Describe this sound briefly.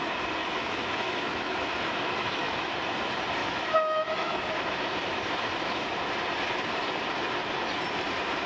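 Freight train of covered goods wagons rolling past, a steady loud noise of steel wheels on rail with a ringing undertone.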